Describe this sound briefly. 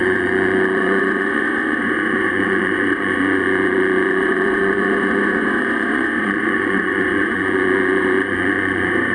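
Motorcycle engine running under way, its pitch rising and falling with the throttle, under a steady rush of wind and the hiss of tyres on a wet road.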